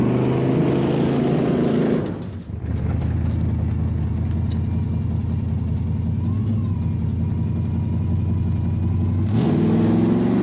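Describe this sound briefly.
Old red pickup truck's engine running loudly at a steady speed.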